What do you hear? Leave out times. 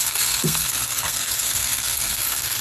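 Cubes of marinated beef frying in hot oil in a cast-iron skillet: a steady sizzle, with a few clicks of a utensil against the pan.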